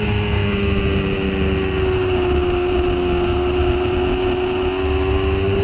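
Sport motorcycle's engine running at high revs in third gear, its pitch held nearly steady through a long corner, dipping slightly midway and rising a little near the end, with wind rush over it.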